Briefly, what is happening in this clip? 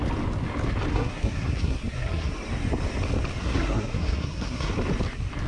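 Wind rumbling on the microphone of a mountain bike riding fast down a dirt flow trail, with frequent knocks and rattles from the bike over the bumps.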